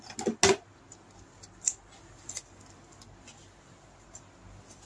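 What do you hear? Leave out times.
Dropper-post parts being handled.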